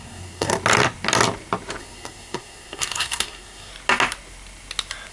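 Plastic marker pens clicking and clattering as they are handled and set down on a desk: irregular sharp clicks, the loudest about a second in and a quick pair about four seconds in.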